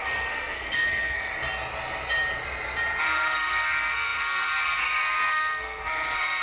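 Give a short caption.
Factory sound from a Broadway Limited Blueline HO-scale EMD F7 model locomotive.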